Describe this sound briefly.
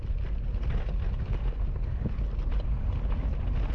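Wind rushing over the microphone of a camera on a mountain bike riding fast down a dirt forest trail, with rattles and knocks from the bike over the rough ground.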